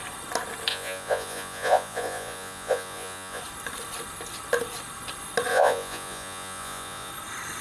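Soaked chana dal (split chickpeas) tipped from a bowl into a saucepan of water, the last grains dropping in a few at a time: scattered soft taps and plops, the loudest a little before six seconds in.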